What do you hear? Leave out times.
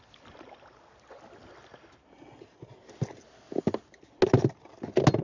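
Small boat being propelled by hand across a river.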